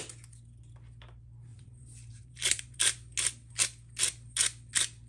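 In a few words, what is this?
spice grinder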